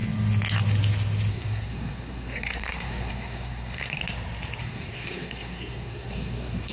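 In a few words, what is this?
switchblade knife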